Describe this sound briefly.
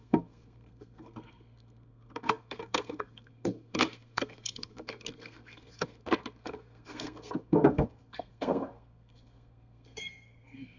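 Handling noise from a sealed trading-card box being unwrapped and opened.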